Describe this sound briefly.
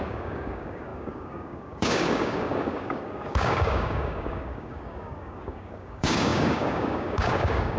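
Fireworks going off one after another.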